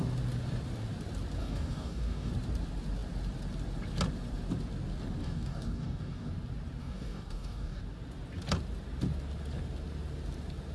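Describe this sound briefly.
Toyota Corolla GLI's 1.6-litre engine and wet-road tyre noise heard from inside the cabin while driving in rain.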